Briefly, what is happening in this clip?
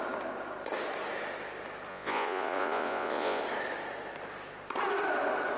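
Tennis rally.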